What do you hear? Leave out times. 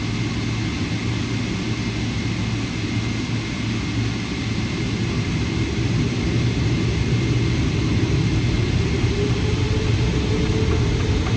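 Inside the cabin of a Boeing 777-300ER taxiing: a steady low rumble from its GE90-115B engines at low thrust, with a faint steady high tone.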